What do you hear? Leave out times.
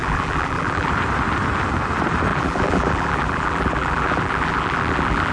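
Steady rush of wind and road noise from riding a motorcycle at speed, over a low rumble.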